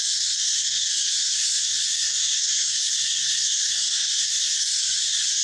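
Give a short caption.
Steady insect chorus, a loud, dense, unbroken buzz that holds the same level throughout.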